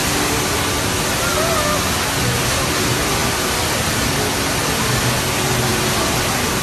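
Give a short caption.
The HSBC Rain Vortex, a tall indoor waterfall, pouring into its pool below with a steady rush of falling water.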